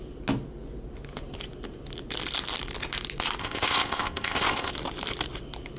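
Foil wrapper of a trading-card pack crinkling and tearing with cards rustling in the hands as the pack is opened. A single snap comes under half a second in, then a run of sharp crackles through the middle seconds.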